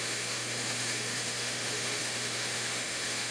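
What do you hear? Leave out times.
Bandsaw running and cutting a small wooden handle blank, sawing away the rough waste. A steady motor hum and blade whir, with a higher tone that comes and goes several times as the work is fed through.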